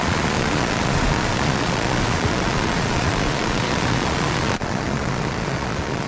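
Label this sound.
creek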